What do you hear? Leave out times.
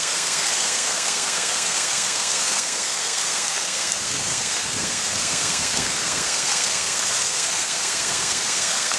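Small mountain creek cascade, snow- and ice-rimmed, with water rushing over the rocks in a steady, even roar.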